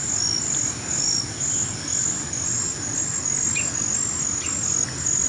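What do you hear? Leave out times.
Insects chirping steadily in a high, evenly pulsed rhythm.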